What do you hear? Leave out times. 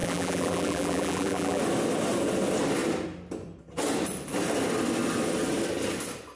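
Cordless drill driving a 98 mm hole saw through the steel sheet metal of a vehicle's front fender, cutting the hole for a snorkel.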